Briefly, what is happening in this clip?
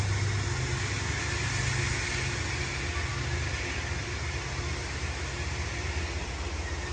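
A train passing close by.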